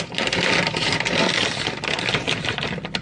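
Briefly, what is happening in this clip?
Clear plastic bags of kit parts being handled and lifted from a cardboard box: the plastic crinkles and rustles, with many small clicks and knocks from the parts inside.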